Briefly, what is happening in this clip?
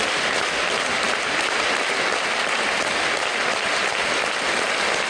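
Audience applauding steadily through a curtain call, a dense even clatter of many hands that neither builds nor fades.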